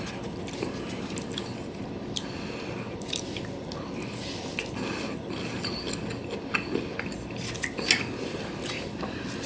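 Close, quiet chewing of a mouthful of sushi roll: soft wet mouth sounds with small scattered clicks. Near the end a paper napkin rustles as it is handled.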